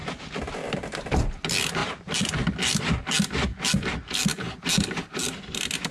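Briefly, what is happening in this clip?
Socket ratchet clicking in quick runs while working the 10 mm nut on a car battery terminal to fasten a ground wire, with a few sharper knocks in between.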